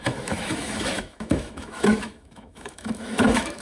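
Cardboard shipping box being opened: the packing tape slit with a rasping scrape for about a second, then the flaps pulled back and the boxed product inside handled, with three knocks of cardboard, the loudest near the end.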